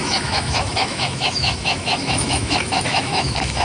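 A small long-haired dog panting fast, about four to five breaths a second, with one sharp click a little before the end.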